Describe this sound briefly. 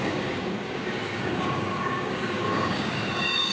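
Norfolk Southern intermodal train's double-stack well cars rolling past at a grade crossing.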